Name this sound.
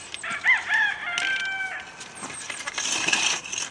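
wheel hoe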